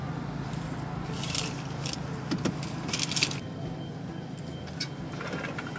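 Car idling with a steady low hum in the cabin, while short bursts of rustling and clinking come from fast-food bags and drink cups being handled, the longest a little past halfway.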